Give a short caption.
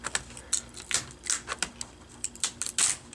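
Plastic screen bezel of a Lenovo N22 Chromebook being pried off the screen assembly by hand: a run of irregular small clicks and snaps as its clips let go.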